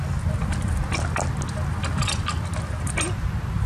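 A peavey's steel hook and spike working a log and the log rolling over gravel: a few short knocks and crunches, the sharpest about one and a half seconds in, over a steady low rumble.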